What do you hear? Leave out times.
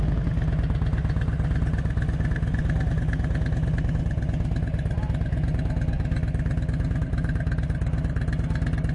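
2006 Harley-Davidson Street Glide's fuel-injected 88-cubic-inch V-twin idling steadily through Vance & Hines slip-on mufflers.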